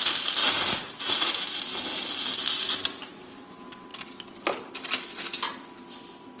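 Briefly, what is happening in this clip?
Stick (MMA) arc welding on steel.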